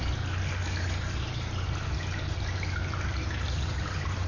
water evacuation tunel, resonance concrete structure